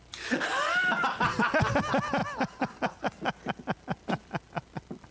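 Men laughing hard: a high-pitched burst of laughter about half a second in, then a long run of rhythmic laughing pulses, several a second, that taper off near the end.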